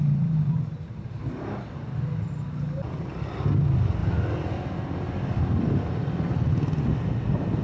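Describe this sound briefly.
Motorcycle engine running with wind and road rumble while riding through slow city traffic.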